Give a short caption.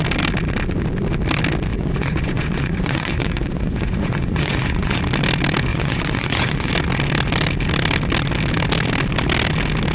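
Loud, steady rumble of a mountain bike in motion heard through a handlebar-mounted camera, with many small rattling knocks from the uncushioned mount shaking on the bars. Wind buffets the microphone.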